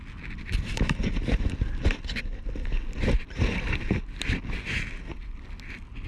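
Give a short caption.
A person being dragged on a rope through deep snow: a rough rush of snow spraying and scraping, with wind buffeting the microphone and many knocks and thumps.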